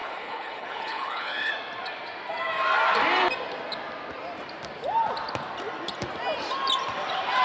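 Live court sound of a basketball game in an arena: a basketball bouncing on the hardwood with sharp knocks, short squeaks, and voices calling out. A loud swell about three seconds in cuts off suddenly.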